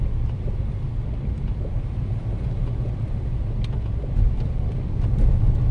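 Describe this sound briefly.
Steady low rumble of a car's engine and tyres on a wet road, heard from inside the cabin while driving in rain, with a few faint ticks.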